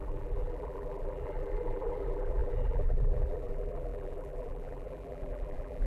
Abstieg zu Fuss, steiler Weg neben den Kehren der Rhätischen Bahn